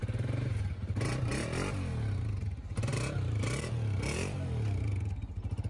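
Honda CG125's single-cylinder four-stroke engine running and revved through its stock exhaust silencer, rising and falling in pitch with a few throttle blips from about a second in, then settling back toward idle near the end.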